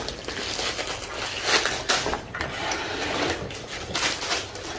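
Plastic packaging crinkling and rustling as small items are handled, with several sharper crackles.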